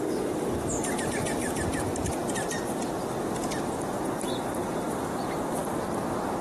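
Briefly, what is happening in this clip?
Small songbirds at a seed feeder giving short, high chip notes, scattered and irregular, over a steady outdoor hiss.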